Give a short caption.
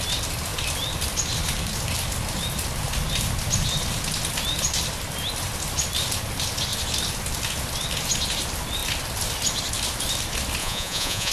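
Steady rain falling, with a small bird giving short high chirps over and over.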